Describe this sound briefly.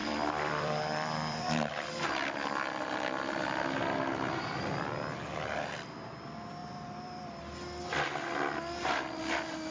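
Compass 7HV electric radio-controlled helicopter in flight: the main rotor blades whooshing over a steady high whine, rising and falling in pitch as the helicopter manoeuvres.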